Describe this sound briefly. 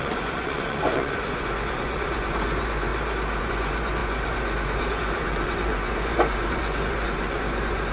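Loaded truck's diesel engine running steadily at low speed, heard from inside the cab, with a few short knocks along the way.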